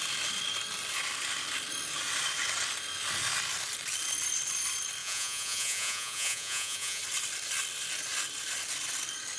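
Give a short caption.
Philips Click & Style rotary electric shaver running steadily, its rotary heads cutting stubble through shaving foam as it is moved in circles over the face.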